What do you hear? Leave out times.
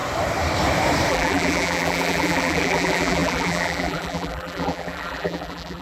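A Southern electric multiple unit train runs past the platform.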